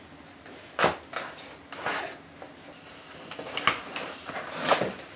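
Cardboard shipping box being opened: a box cutter slitting the packing tape, then the tape and cardboard lid pulled open, heard as a string of short scratchy rips and snaps.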